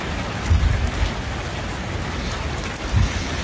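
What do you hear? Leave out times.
Steady rain falling during a thunderstorm.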